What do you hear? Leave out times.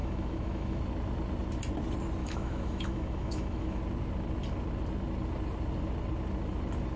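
A coach's engine idling steadily, heard from inside the passenger cabin, with a few faint light clicks now and then.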